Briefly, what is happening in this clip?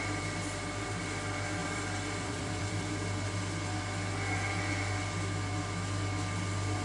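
Pilous ARG 200 Plus metal-cutting bandsaw running with a steady hum.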